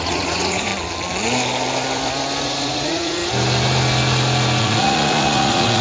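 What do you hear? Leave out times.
Radio-controlled model boat's motor running close up under throttle, its pitch stepping up and down as the speed changes, with brief dips. Water hisses past the hull.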